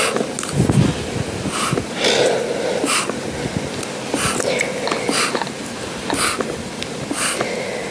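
Manual resuscitation (AMBU) bag being squeezed by hand about once a second, each squeeze giving a short puff of air through its valve into an endotracheal tube: manual ventilation of an intubated infant.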